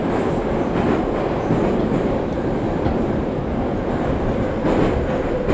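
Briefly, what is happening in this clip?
Train running.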